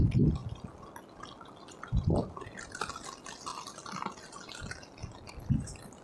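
Rain dripping and tapping on an umbrella, with a few dull thumps, the loudest a little past halfway through the first half.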